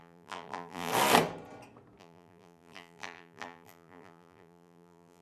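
Milwaukee cordless ratchet running in one short burst about half a second in, driving down a hinge-plate bolt, followed by a few light clicks and taps of the tool and hardware.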